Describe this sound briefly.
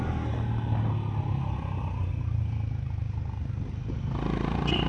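Honda CB350 H'ness single-cylinder engine heard through its stock exhaust while the bike is ridden.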